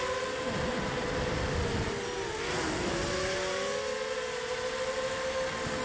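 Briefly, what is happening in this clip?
ZMR250 racing quadcopter's four 2300 kV brushless motors with 5-inch props whining, several close pitches wavering up and down as the throttle changes through the flight. Low wind buffeting on the onboard camera's microphone comes and goes in gusts.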